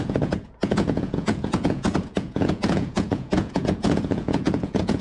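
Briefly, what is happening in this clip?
Handling noise.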